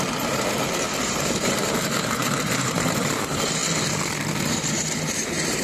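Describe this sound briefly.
Battery-powered toy trains running on plastic track: a steady whir of small electric motors and gears.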